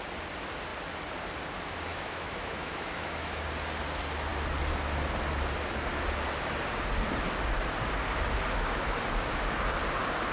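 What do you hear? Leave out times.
Insects chirping in a steady, unbroken drone, with a few low rumbles underneath.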